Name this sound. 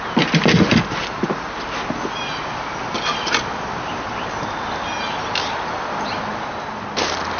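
outdoor ambience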